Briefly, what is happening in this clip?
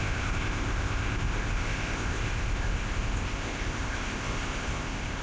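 Kia Morning's power window motor whining in three separate runs, its pitch wavering as the glass travels, with a sharp clunk as the glass stops.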